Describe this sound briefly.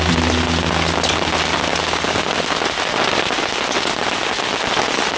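Steady rain falling, a dense even hiss made of many separate drop strikes.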